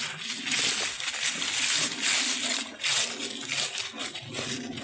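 Footsteps of a person and a dog crunching and rustling through dry fallen leaves, an irregular run of crackling steps.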